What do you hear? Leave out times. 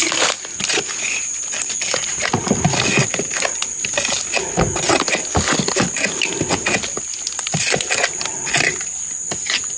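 A blade chopping and scraping into the soft, fibrous heart of a felled palm trunk, hollowing out the cavity where the sap for palm wine collects.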